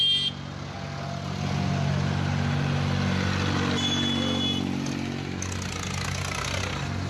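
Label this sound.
tractor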